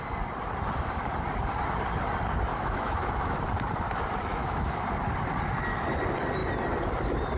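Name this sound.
car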